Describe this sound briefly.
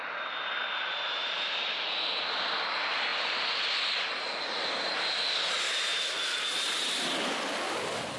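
Saab 37 Viggen's Volvo RM8 jet engine, approaching head-on with a high whine over a rushing noise that grows steadily louder.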